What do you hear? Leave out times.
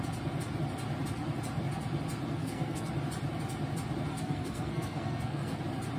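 Whirlpool washing machine running with a steady motor hum.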